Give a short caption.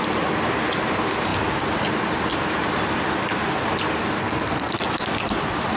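Mouth sounds of a person eating rice and chicken curry by hand: chewing with small wet clicks, over a steady background hiss.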